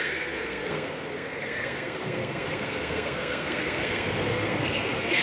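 Electric go-karts running on a sealed indoor concrete track: a steady wash of motor whine and tyre noise, with short tyre squeals as karts corner, once right at the start and again near the end.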